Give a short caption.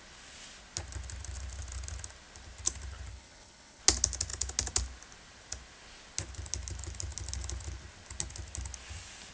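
Computer keyboard being typed on: scattered single keystrokes and several short runs of quick key presses, with low dull knocks under some of the runs.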